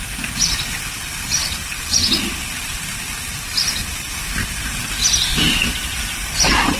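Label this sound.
garden hose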